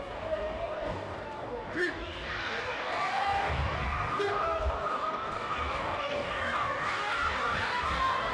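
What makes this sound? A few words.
shouting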